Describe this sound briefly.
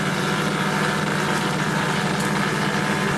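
An engine or motor running steadily at idle, a constant low hum.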